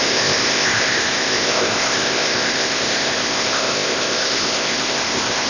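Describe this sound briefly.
Wet tube polisher running with a metal tube feeding through its polishing heads: a loud, steady hissing rush with a constant humming tone underneath.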